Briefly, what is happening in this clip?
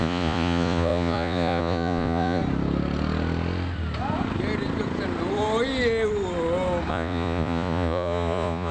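Men talking, with a motor vehicle's engine running underneath.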